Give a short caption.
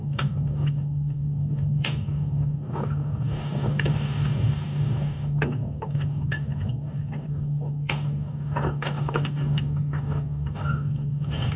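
Hand work on a semi truck's front drum brake: metal parts and hand tools clinking, tapping and knocking at irregular moments over a steady low hum.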